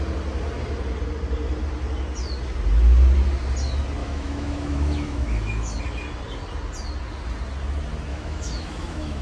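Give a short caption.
A Casablanca Mercury ceiling fan running with five blades, heard as a low rumble of moving air that swells and fades. Birds chirp in short falling notes about a dozen times throughout.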